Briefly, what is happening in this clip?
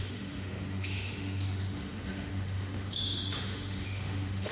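Sneakers squeaking in short chirps on an indoor badminton court floor as players shift their feet, over a steady low hum in the hall.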